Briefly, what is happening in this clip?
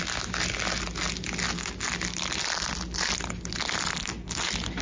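Plush bat baby rattle squeezed and scrunched in the fingers close to the microphone, giving a dense crackling.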